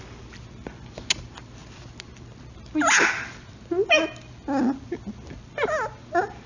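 Samoyed puppy barking in play: one loud bark about two and a half seconds in, then a string of shorter, higher yips and whines.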